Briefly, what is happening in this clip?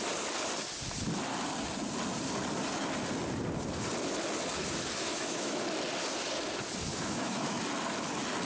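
Wind rushing over the camera's microphone together with skis scraping on firm groomed snow during a steady downhill run, dipping briefly a few times.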